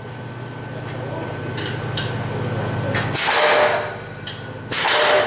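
Power hammer running with a steady low hum, a few light metal clicks, then two heavy blows about a second and a half apart as hot hinge stock is forged between the dies.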